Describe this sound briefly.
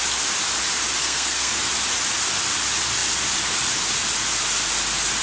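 Heavy tropical rain pouring steadily on the jungle, a dense even hiss.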